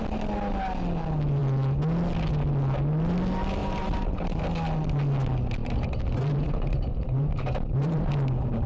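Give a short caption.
Race car engine heard from inside the stripped cabin during an autocross run, very loud, its pitch repeatedly climbing and falling as the driver accelerates, lifts and changes gear.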